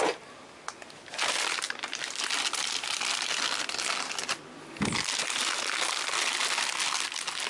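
Clear plastic bag crinkling and rustling in spells with short breaks as a motherboard is unwrapped from it, after a thump just at the start.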